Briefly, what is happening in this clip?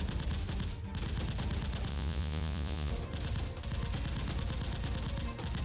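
Rapid automatic gunfire, a dense continuous volley with a few short breaks.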